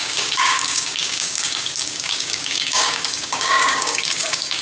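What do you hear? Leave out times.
Cashews and raisins sizzling in hot ghee in a non-stick pan.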